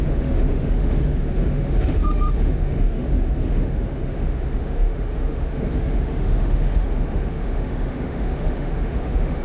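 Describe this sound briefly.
Cab noise of a 1-ton truck cruising on the expressway: a steady low rumble of engine, tyres and road.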